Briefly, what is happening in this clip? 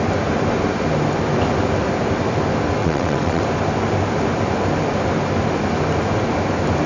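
Steady, even rushing hum of an Amtrak Superliner bilevel passenger train standing close by, its cars' air-conditioning and ventilation running, with a faint high steady tone.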